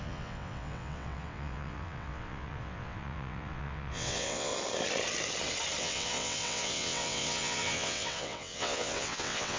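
An Explode Storm, a small spinning ground firework, hissing loudly as it sprays silver sparks, starting about four seconds in. Crackling pops come near the end.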